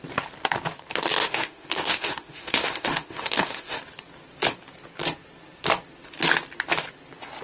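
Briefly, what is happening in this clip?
Hands kneading and squeezing a soft, foamy slime, making a dense run of small wet pops and clicks. Later.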